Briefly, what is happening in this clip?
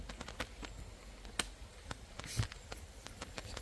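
Footsteps on a forest floor of dry twigs and leaf litter, with a run of sharp snaps and crackles.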